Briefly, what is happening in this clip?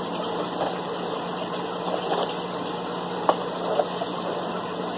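A few light taps and clicks of a cardboard snack-kit box being turned over in the hands.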